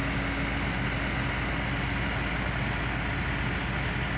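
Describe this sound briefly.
Kobelco SK200-10 excavator's diesel engine running steadily at idle.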